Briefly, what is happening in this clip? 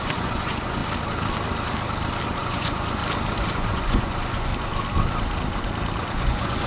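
Honda 30 four-stroke outboard motor running steadily at low trolling speed, with wind buffeting the microphone.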